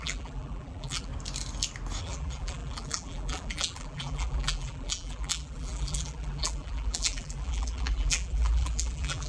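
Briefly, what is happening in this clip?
Close-miked chewing and biting of a mouthful of stir-fried greens, shrimp and rice, with many quick wet mouth clicks and crunches.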